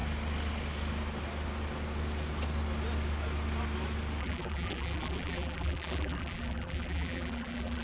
Poznan, Fredry Str. near one of many university buildings - road works at Fredry
a few construction workers squads operating their drills, pneumatic hammers and other pressurized tools, fixing the pavement
Poznań, Poland, 18 July 2012